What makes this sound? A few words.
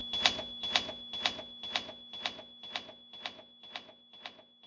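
clicking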